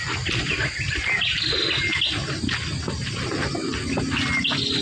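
Birds calling in short high chirps, a few held briefly before dropping in pitch, over a faint insect hum, with a few soft ticks.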